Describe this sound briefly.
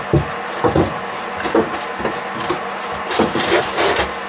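Plywood panel being handled and fitted into a wooden cabinet opening.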